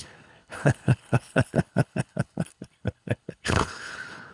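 Kitten lapping milk from a bowl: quick, regular wet clicks of the tongue, about five a second, then one louder click about three and a half seconds in. A person's voice starts near the end.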